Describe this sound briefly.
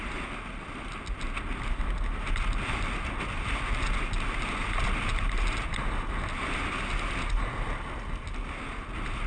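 Mountain bike riding on a packed-dirt trail: tyre and frame noise with wind on the bike-mounted camera's microphone.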